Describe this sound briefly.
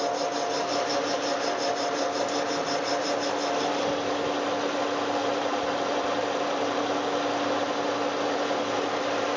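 1K62 metal lathe running steadily, its headstock gearing giving a constant, even hum while the cutter turns a metal ring, starting on the inside diameter.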